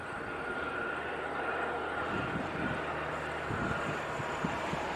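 Airbus A330neo jet airliner giving a steady high whine over a low rumble as a tug pushes it back.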